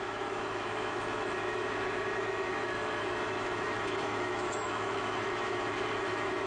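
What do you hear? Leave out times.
Yanmar YT359 compact tractor's diesel engine running steadily at a set 1600 rpm while pulling a subsoiler through the ground at crawling speed.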